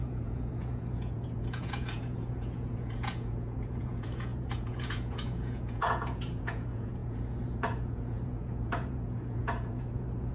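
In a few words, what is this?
wire handling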